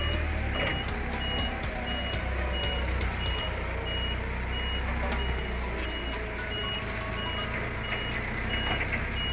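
Diesel forklift driving, its engine a steady low drone, with its warning beeper sounding about twice a second and light rattling from the truck.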